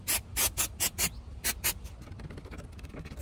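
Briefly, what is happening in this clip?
Hand tool scraping while parts are cleaned: one scraping sweep.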